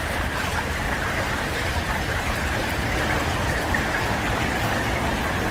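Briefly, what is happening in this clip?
Water rippling and trickling steadily against the hull of a small boat cruising slowly along a canal, over a low, even rumble.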